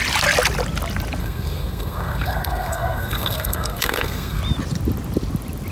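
Water splashing and dripping as snails are scooped by hand out of shallow water, with a sharp clack about three and a half seconds in as snail shells knock together in a plastic basin.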